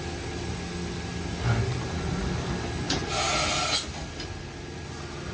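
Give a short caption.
Mazak Nexus 510C vertical machining center going through a full tool change.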